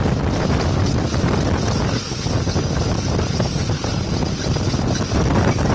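Vertical milling machine running with a boring bar in the bush bore of a forklift steering axle housing: a steady, rough machine noise, boring out the worn axle bore. The noise dips briefly about two seconds in.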